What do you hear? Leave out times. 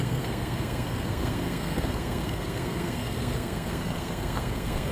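A few short, high bird chirps and sharp clicks over a steady low outdoor hum, from small birds feeding at a seed feeder.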